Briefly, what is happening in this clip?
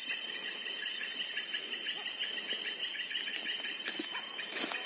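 Night insect chorus.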